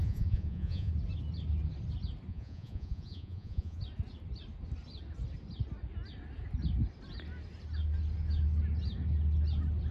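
Songbirds chirping, a steady run of short, high, downward-sliding notes a few times a second, over a low outdoor rumble.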